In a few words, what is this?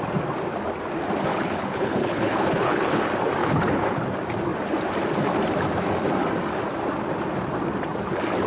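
ocean waves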